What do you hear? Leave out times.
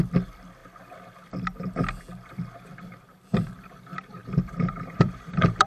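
Water slapping and splashing against the hull of a small sailing dinghy under way through chop, in irregular sudden bursts over a steady rush of water.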